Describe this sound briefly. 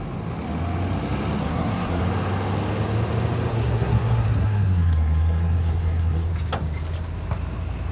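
Pickup truck engine running steadily under load.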